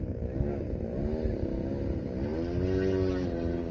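Motor and propeller of a radio-controlled Extreme Flight Laser aerobatic model plane flying overhead, its pitch rising and falling again and again as it manoeuvres, with a longer, louder swell about two to three seconds in.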